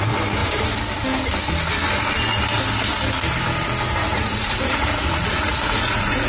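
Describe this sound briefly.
Marinated pomfret fish sizzling on a hot tawa (flat griddle), a steady hiss with scattered crackles and clicks.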